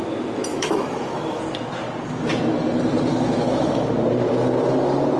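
A steady mechanical drone that grows louder in the second half, with two sharp metallic clinks about a half and two seconds in.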